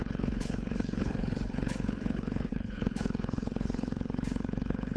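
Jawa 42 motorcycle's single-cylinder engine running steadily at cruising speed while riding, heard from the rider's seat.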